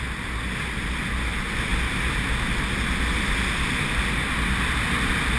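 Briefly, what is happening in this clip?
Wind rushing over a GoPro action camera's microphone on a fast straight ski run, with deep buffeting underneath.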